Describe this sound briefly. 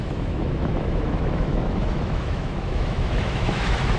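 Toyota FJ Cruiser's 4.0-litre V6 and tyres running on a dirt trail: a steady low rumble with a rushing hiss over it that swells several times.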